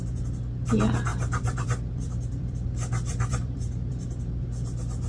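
Pen scratching on paper in quick, irregular strokes, over a low steady electrical hum.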